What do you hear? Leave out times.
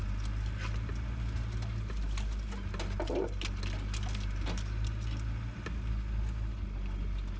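Land Rover 90 heard from inside its cabin, driving slowly along a rutted muddy track: a low engine drone that rises and falls in pitch as the throttle changes, with scattered knocks and rattles from the body over the ruts.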